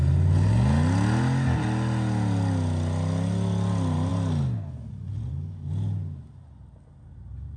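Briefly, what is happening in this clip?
Dodge 1500 pickup's engine revving hard in three long surges, each climbing, wavering and dropping back, with quieter lulls between, as the truck strains to drag a car on a tow rope.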